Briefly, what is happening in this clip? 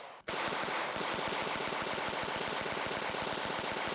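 Tippmann Armory hand-cranked 9mm Gatling gun firing 115 grain full metal jacket rounds in rapid, continuous strings from a 50-round drum.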